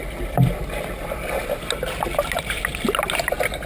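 Pool water heard underwater through a submerged camera: a muffled background with a sharp knock about half a second in, then scattered small clicks and ticks as a swimmer swims freestyle past.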